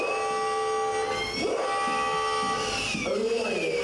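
A fire-alarm siren wailing steadily in several held tones, with dogs barking over it a couple of times.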